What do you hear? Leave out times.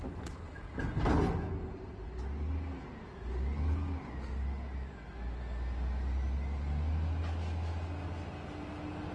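Diesel engine of a reach stacker running and revving as it lowers a shipping container onto a rail flat wagon.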